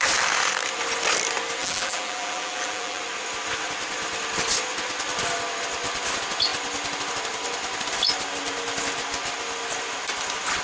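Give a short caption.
Foam brush stroking and dabbing water-based Polycrylic finish onto a scroll-sawn wooden panel.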